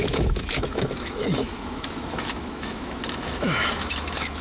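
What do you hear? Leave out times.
A man clambering between the seats inside a car: clothing rustling and scraping against the seat upholstery.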